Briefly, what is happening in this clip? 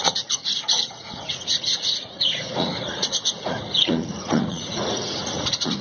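Small aviary birds chirping and squeaking in a dense, rapid, high-pitched run.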